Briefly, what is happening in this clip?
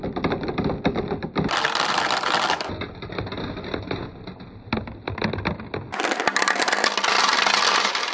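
A stream of large clear plastic balls rolling and clattering down a long transparent plastic pipe and dropping into a plastic basin.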